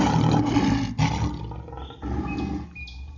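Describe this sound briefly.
Birds chirping in short high calls.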